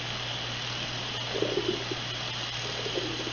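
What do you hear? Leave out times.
Underwater hydrophone sound: a steady low hum and hiss.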